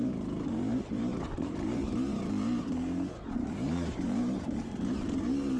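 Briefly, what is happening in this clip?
Dirt bike engine revving up and down constantly under hard riding.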